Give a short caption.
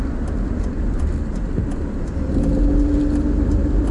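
Car engine and road rumble heard from inside the cabin while driving.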